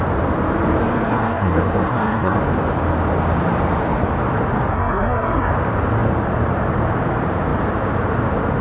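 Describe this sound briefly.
Steady vehicle rumble, slowly growing fainter.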